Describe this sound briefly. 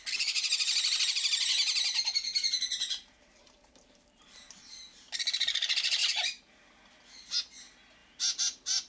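Baby birds begging for hand-feeding formula.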